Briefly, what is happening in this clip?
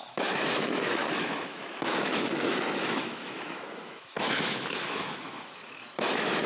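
7-inch canister firework shells, double breaks, going off in quick succession.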